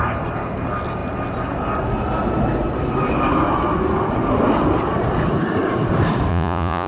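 Jet engines of a twin-engine wide-body airliner on final approach with its landing gear down, passing low: a steady rushing noise with a faint whine, loudest about halfway through and easing off near the end.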